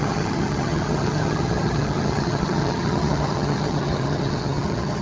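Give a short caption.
Tamco S7000 combine harvester running steadily while harvesting corn: a loud, even drone of its diesel engine and threshing machinery.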